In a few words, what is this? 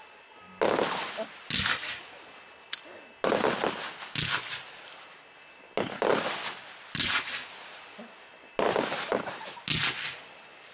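fireworks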